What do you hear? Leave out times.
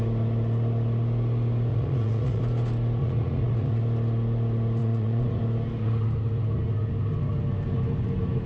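Toyota 1JZ VVTi straight-six engine of a swapped Nissan 240SX, heard from inside the cabin, droning at a fairly steady engine speed.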